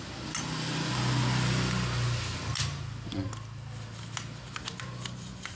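Handling noise from an electric fan motor being checked by hand: two sharp metallic clicks, about a second and two and a half seconds in, with a short rush of hiss between them, then light scattered ticks as the shaft is worked back and forth to test for play in its freshly fitted bushings.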